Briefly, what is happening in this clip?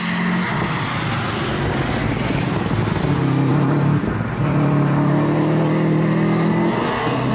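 MG Metro 6R4 rally car's 3-litre V6 engine revving hard, its pitch climbing and falling repeatedly through gear changes.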